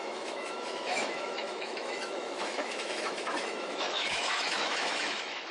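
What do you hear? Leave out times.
Korail freight train's boxcars rolling past on steel rails: a steady rumble of wheels on track with clickety-clack at the rail joints.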